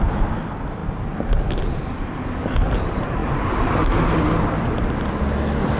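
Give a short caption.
Longboard wheels rolling over pavement: a steady rough rumble broken by short clacks as the wheels cross paving joints and bumps.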